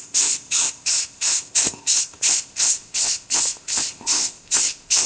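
Aerosol spray-paint can spraying in short, quick bursts of hiss, about two or three a second, as a paint coat is laid on.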